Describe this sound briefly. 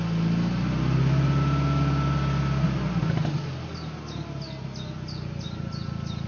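Volkswagen Golf IV 2.0-litre four-cylinder petrol engine revved through an aftermarket Supersport sport exhaust. About six quick throttle blips, each rising and falling in pitch.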